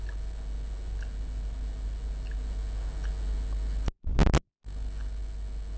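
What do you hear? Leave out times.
Steady low rumble of background noise.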